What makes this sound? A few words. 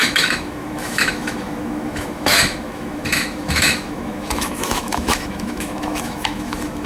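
handling noise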